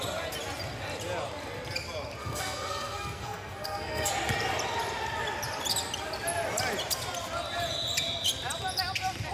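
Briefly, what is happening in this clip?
Live basketball play in a large gym: a basketball bouncing on the hardwood floor as players dribble, short sneaker squeaks on the court, and indistinct voices of players and spectators.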